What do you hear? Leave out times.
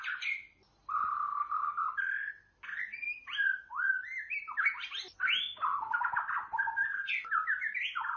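White-rumped shama singing: a near-continuous string of fast, varied whistled phrases with rapid repeated notes and rising and falling sweeps, broken by a few short pauses.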